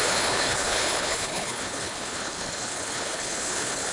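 Handheld hair dryer blowing steadily: a rush of air with a faint high motor whine, a little quieter after about a second.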